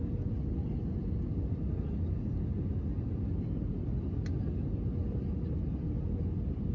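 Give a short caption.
Airbus A320 cabin noise at a window seat on final approach: the steady rush of engines and airflow, deep and even, with a steady hum at one pitch running through it.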